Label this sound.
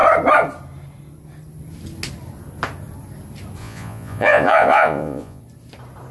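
dog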